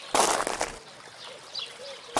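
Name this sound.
sharp sound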